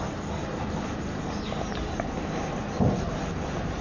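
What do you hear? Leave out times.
A hand writing on the glass of an interactive touchscreen board: faint rubbing with a few light taps.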